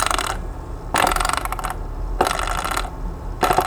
Sound effects > Objects / House appliances
TOONTwang-Blue Snowball Microphone, MCU Springy Nicholas Judy TDC
Blue-brand, Blue-Snowball, spring, springy, twang